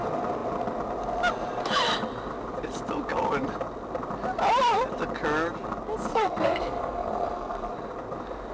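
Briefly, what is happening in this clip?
Car cabin noise while driving: engine and tyres on the road, a steady rumble with a faint hum.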